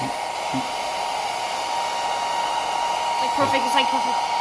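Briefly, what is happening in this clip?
Heat gun blowing hot air with a steady hiss and a whine from its fan.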